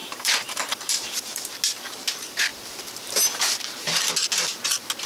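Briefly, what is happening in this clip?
Irregular clanks, knocks and clicks of heavy steel machine parts and hand tools being handled, lifted off and set down on a steel workbench top as the fixtures are taken off the machine.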